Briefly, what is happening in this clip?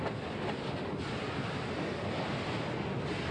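Loaded freight wagons of a steel train rolling past in a steady, continuous rumble of wheels on rail, with a light clatter of wheels over the rail joints.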